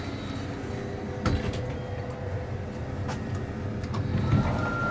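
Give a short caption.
Steady low hum and rumble inside a sleeper train carriage, with a few sharp clicks.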